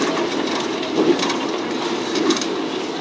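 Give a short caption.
Running noise of a local electric train heard from inside, just behind the driver's cab: a steady rumble of wheels on rail, with light clicks now and then.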